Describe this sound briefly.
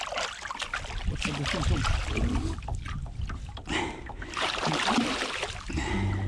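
Pike thrashing in a landing net at a boat's side, splashing and sloshing the water in irregular bursts, with knocks of the net frame and mesh against the hull.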